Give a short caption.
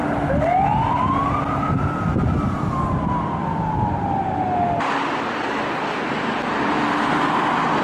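Emergency vehicle siren wailing loudly.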